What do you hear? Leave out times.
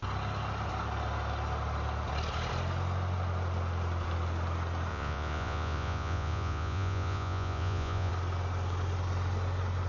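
International Harvester 300 Utility tractor's four-cylinder engine running steadily, on a test run after its hydraulic fluid has been refilled.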